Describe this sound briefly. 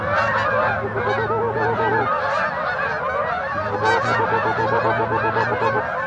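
A flock of geese honking in a dense, continuous chorus.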